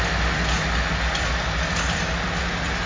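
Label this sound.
diesel locomotive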